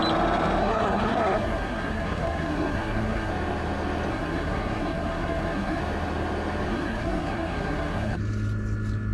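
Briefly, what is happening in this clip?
Portable air conditioner running: fan air rush over a steady motor and compressor hum, set to its weak fan setting.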